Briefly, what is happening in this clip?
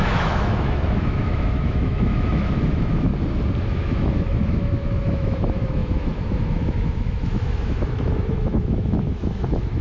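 Steady wind rush on the microphone of a bicycle-mounted camera while riding.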